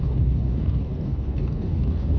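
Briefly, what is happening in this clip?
Steady low rumble of a car driving on a wet road, heard from inside the cabin: tyre and engine noise.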